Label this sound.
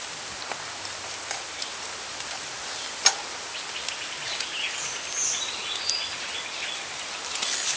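grill grate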